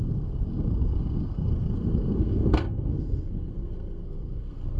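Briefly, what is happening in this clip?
Wind buffeting the microphone over the low running of a tractor engine.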